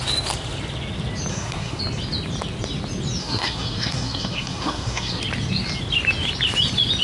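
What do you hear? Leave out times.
Rustling and crackling in dry straw as a cat noses and moves about.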